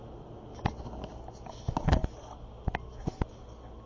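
Several sharp knocks and clicks, irregularly spaced, with a cluster of them about two seconds in.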